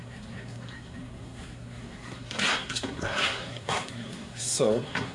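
Hands working soil and knocking against a plastic nursery pot: a sharp knock about two and a half seconds in, then a second or so of scraping and rustling. A low steady hum sits underneath.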